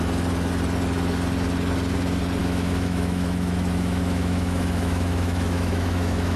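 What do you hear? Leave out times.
Helicopter running steadily at constant speed, a low, even drone of engine and rotor with no change in pitch.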